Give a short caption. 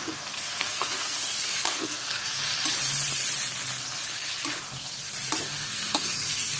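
Pork belly cubes sizzling in a hot metal wok, a steady hiss.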